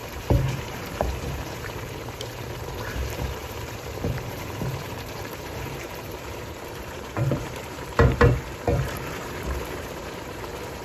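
Chicken jalfrezi curry sizzling in a wok while a wooden spatula stirs it. The spatula scrapes and knocks against the pan a few times, with the loudest knocks about seven and a half to eight and a half seconds in.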